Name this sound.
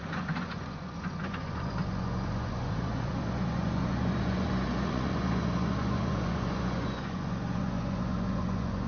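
backhoe loader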